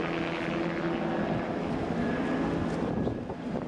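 Low-flying aircraft passing overhead: a loud, steady engine drone that dies away near the end.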